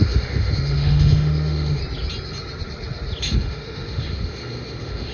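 A small bird chirping, short downward-sliding notes repeated about once a second, over a low outdoor rumble; a brief low hum sounds for about a second near the start.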